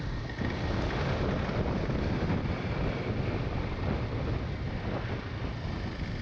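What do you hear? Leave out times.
Motorcycle engine running under way, with wind noise on the microphone.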